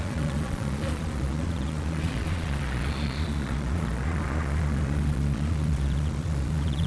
Soundscapes > Urban
Splott - Distant Industry Flies Rumbles - Splott Beach
wales, fieldrecording, splott